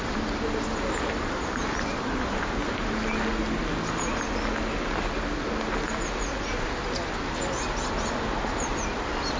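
Small birds chirping faintly: short, high, scattered calls over a quiet outdoor background with a faint low hum.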